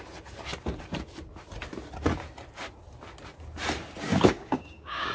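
Cardboard box being handled and opened, and a folded vinyl pool float rustling and crinkling as it is pulled out. There are scattered short scrapes, with louder rustling about three and a half seconds in.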